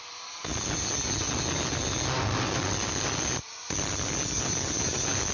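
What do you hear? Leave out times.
Electric angle grinder with an abrasive disc grinding a steel machete blade: a harsh grinding noise with a steady high whine, breaking off briefly several times.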